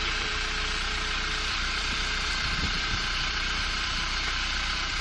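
Steady mechanical running hum as the motorised Tooway satellite dish on a car roof tilts down toward its stowed position, with a few soft low thumps about three seconds in.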